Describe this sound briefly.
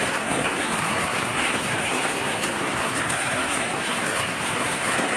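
Heavy rain pouring down steadily onto a flooded street: a dense, even hiss that does not let up.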